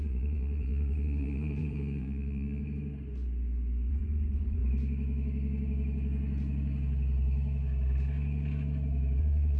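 Rock-crawling Jeep's engine running at low revs under load as it climbs a rock ledge, the note swelling and easing a little as the throttle is worked.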